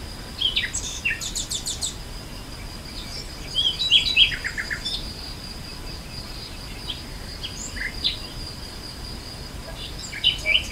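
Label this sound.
birds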